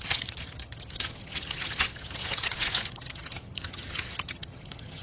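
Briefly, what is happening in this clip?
Wrapper of a small chocolate bar being unwrapped by hand.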